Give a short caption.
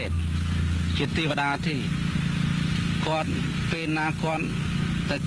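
A man's voice speaking continuously, a monk giving a dharma talk in Khmer, with a steady low hum underneath.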